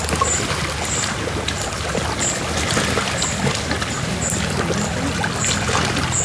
Soundscapes > Nature
Corfu - Southern Beach - Waves Lapping, Boats Engines, Birds, Distant People
Field-recording made in Corfu on an iPhone SE in the summer of 2025.
boats, corfu, lapping, nature, seaside, waves